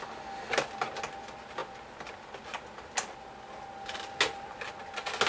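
Plastic strips of toy packaging being cut: irregular sharp snips and clicks, a few loud ones among lighter ticks.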